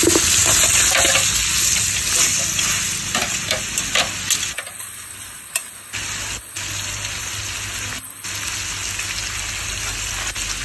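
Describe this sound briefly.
Duck meat and greens sizzling in a large metal pot, stirred with a metal ladle that scrapes and knocks against the pot's sides. The stirring comes in two spells.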